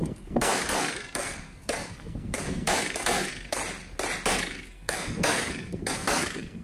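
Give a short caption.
Rapid pistol fire from a CZ Shadow 2 in 9mm, about twenty shots. They come in quick strings of two to four, with short breaks between the strings.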